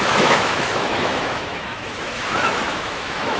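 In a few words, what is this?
waves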